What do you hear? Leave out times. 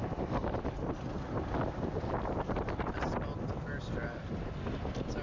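Wind buffeting the microphone of a camera riding in a moving golf cart: a loud, steady rumbling rush, with the cart's running noise underneath.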